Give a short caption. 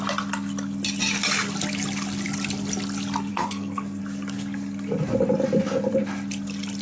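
Coffee machine brewing: a steady pump hum with liquid running, and small clicks and knocks throughout.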